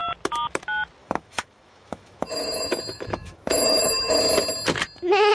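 Push-button telephone being dialled, about six quick two-tone beeps, followed by the called telephone ringing twice, each ring about a second long. A voice answers near the end.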